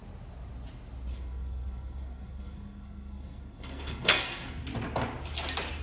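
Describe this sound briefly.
A low steady hum.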